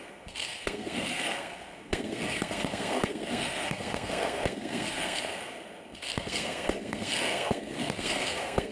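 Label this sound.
rifle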